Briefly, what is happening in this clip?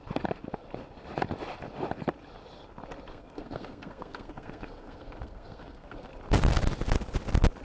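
Mountain bike riding over a rough, stony track: a rumbling rush with scattered clicks and knocks from the bike.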